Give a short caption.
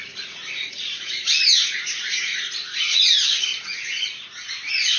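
Male chopi blackbird (pássaro-preto, graúna) singing: phrases of quick, sweeping whistled and squawky notes, one after another.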